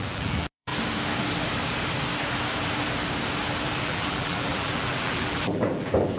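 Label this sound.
footsteps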